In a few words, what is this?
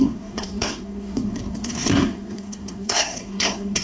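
metal clinking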